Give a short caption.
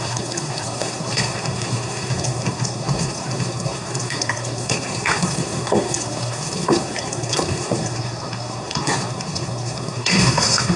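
Wooden spatula stirring chicken pieces in a sauce in a nonstick pot, with scattered scrapes and knocks against the pot.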